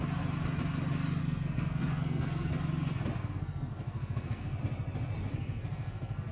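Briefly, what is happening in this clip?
Motor engines running.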